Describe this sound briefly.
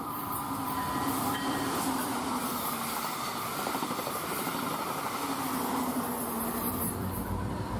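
Freight train rolling past: steel wheels on rail, with clicks at rail joints and some wheel squeal.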